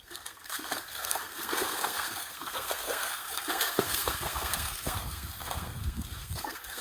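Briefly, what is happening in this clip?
Pool water splashing and sloshing in irregular bursts as a child plunges under and moves about in a small above-ground pool.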